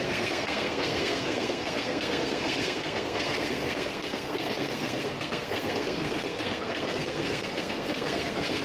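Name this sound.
freight train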